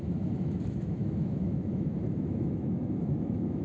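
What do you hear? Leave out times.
Steady low rumble inside a jet airliner's cabin as the plane rolls along the runway after landing, with engine and wheel noise blended into one even roar.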